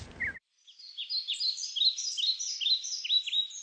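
A bird singing a rapid series of short, high chirps that slide downward, several a second, starting about a second in after a brief drop to silence.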